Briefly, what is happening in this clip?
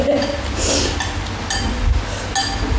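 Metal spoons clinking against ceramic bowls and plates while eating.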